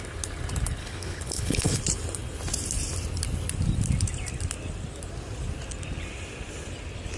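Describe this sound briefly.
Scattered light scratches and clicks of a cat's claws on tree bark as it climbs.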